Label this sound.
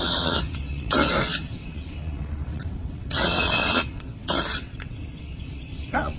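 drill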